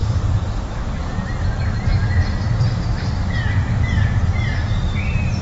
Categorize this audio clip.
Soundscapes > Nature